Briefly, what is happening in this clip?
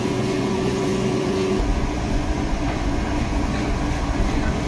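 A large pan of hot oil deep-frying banana chips, with a steady sizzle under a constant machine hum.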